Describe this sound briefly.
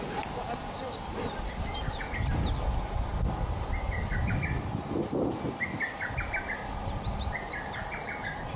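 Birds chirping in short repeated series in the background.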